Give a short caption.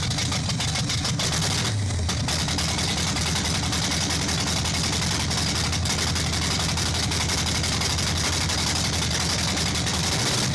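A 1979 Camaro's carbureted small-block V8 running just after starting, blipped on the throttle again and again, the revs falling back each time. It has to be fed fuel to stay running, a sign it is starving for fuel, which the owner thinks needs adjustments to the Holley carburetor.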